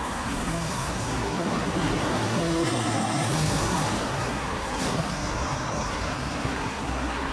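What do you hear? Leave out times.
City traffic on a rain-wet avenue: cars and buses passing with tyre noise on the wet road.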